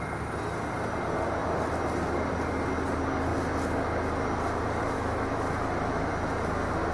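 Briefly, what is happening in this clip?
R68 subway train standing in the station with a steady low electrical hum.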